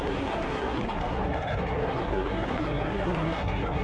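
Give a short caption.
Rental go-kart's engine heard on board, loud and continuous, its pitch climbing on the straights and dropping several times as the kart lifts off for corners.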